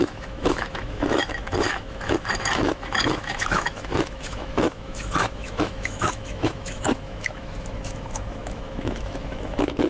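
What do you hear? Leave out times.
Ice cubes dusted with matcha powder being bitten and crunched, in runs of sharp cracks, with a metal spoon scraping and clinking against the ice and the glass bowl.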